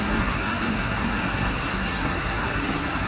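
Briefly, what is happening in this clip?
Vintage diesel railmotor's engine running steadily at idle as it stands at the platform about to depart.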